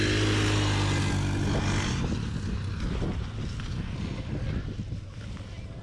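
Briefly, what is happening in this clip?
Small off-road engines running.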